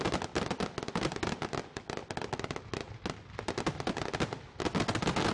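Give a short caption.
Aerial fireworks display.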